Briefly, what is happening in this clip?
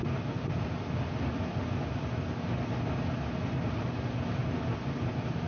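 A steady low hum runs throughout.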